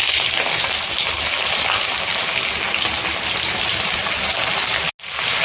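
Onions dropped into hot oil in a pan, starting to sizzle all at once and then frying with a steady hiss. The sound cuts out for a moment about four and a half seconds in.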